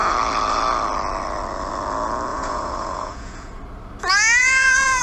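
A house cat meowing twice. The first meow is long and drawn out, rising and then slowly falling in pitch; the second, near the end, is shorter and arched.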